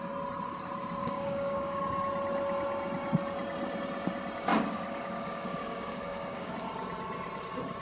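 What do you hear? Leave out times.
Car engine idling steadily, with knocks and bumps from the phone being handled.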